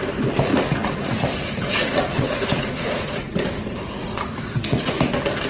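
Latex twisting balloons rubbing and squeaking as they are handled and twisted, with scattered short squeaks and taps.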